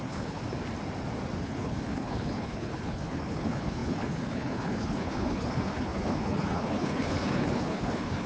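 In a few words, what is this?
city traffic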